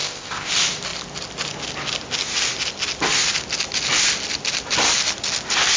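A rag rubbed hard by a gloved hand over the painted lower leg of a Fox 32 suspension fork, scrubbing off its decals. Irregular hissing, crinkling strokes come roughly once a second.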